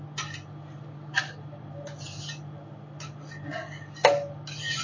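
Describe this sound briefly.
Metal spatulas tapping and scraping on a rolled-ice-cream cold plate: a string of sharp clicks and clanks with a few short scrapes.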